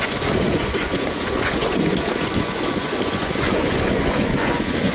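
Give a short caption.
Lego train's small electric motor whirring steadily as the train runs along plastic track, picked up close by a camera riding on the train, with a few sharp clicks from the wheels over track joints.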